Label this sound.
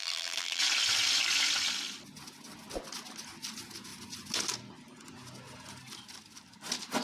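frying food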